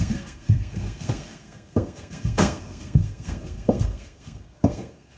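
Irregular thuds and scuffs of feet and a small ball on a bedroom floor during a game of mini basketball, roughly every half second, with a couple of sharper knocks, the last one as a shot goes up at the mini hoop at the very end.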